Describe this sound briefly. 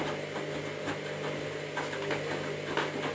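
Candy Smart Touch front-loading washing machine tumbling its drum in the wash.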